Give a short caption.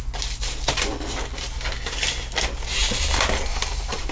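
Plastic packaging crinkling and clacking in irregular clicks as the contents are pulled out of a cardboard collection box, over a steady low hum.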